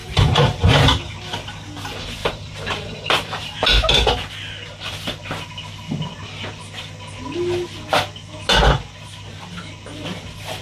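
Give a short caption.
Dishes and cutlery clattering as they are handled at a kitchen sink: scattered clinks and knocks, with several sharp, louder knocks spread through, over a steady low hum.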